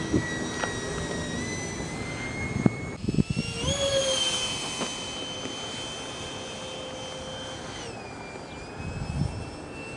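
Electric ducted fan of an Art-Tech Jetiger RC foam jet whining in flight. The high whine steps up in pitch about three and a half seconds in, holds, then drops back lower near the end.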